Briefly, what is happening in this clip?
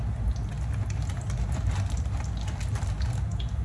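Food frying in hot oil in a frying pan: a steady sizzle with many small crackling pops, over a low steady rumble.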